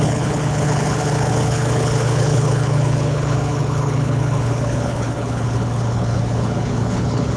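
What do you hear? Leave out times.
A diesel locomotive's engine running under load as it hauls a freight train of silo wagons past.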